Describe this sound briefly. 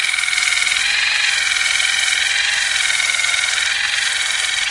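Electric toothbrush running with a steady high buzz, its pitch wavering slowly up and down.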